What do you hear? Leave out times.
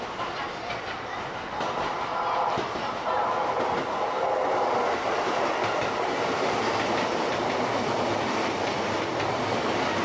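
Sotetsu 11000 series electric train running in alongside the platform, its wheels clacking over the rails and growing louder as it passes close.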